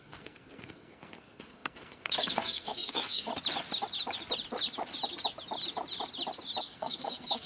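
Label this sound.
animal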